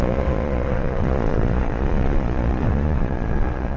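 Wind rushing over the microphone of a moving 2022 Zero SR electric motorcycle, with a faint motor whine slowly falling in pitch as the bike slows under braking with full regenerative braking on.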